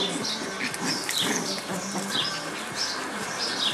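Small birds chirping in short, falling chirps, a few times a second, over low growling from puppies at play.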